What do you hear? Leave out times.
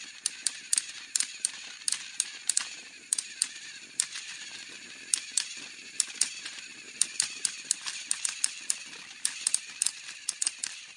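Two battery-powered TrackMaster toy train engines running against each other in a tug of war: a steady high motor whir with rapid, irregular clicking and rattling from their gears and wheels on the plastic track.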